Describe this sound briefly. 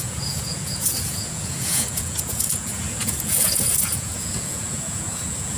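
A steady high insect drone over the low rush of a flooded creek.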